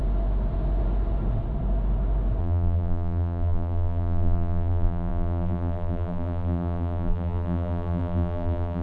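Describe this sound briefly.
Car driving at highway speed, heard from inside the cabin: steady tyre and engine rumble with a faint hum.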